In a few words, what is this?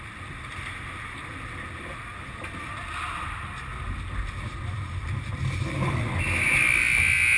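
horn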